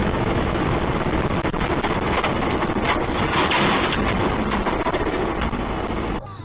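Loud, steady rush of wind and road noise on a moving car's dashcam microphone, with a few short knocks. It cuts off suddenly near the end.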